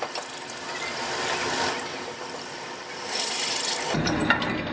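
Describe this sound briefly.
Drill press drilling a hole through a steel bracket, the bit cutting steadily.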